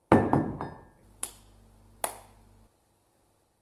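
Three quick knocks in a row, then a faint low hum that starts about a second in, with two sharp clicks over it, and cuts off a little before three seconds in.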